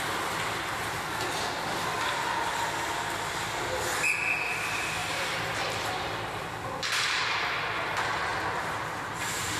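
Ice rink ambience during a youth hockey game: a steady wash of skating and arena noise, cut by a short referee's whistle blast about four seconds in as play stops. A sudden burst of louder noise follows a couple of seconds later and fades.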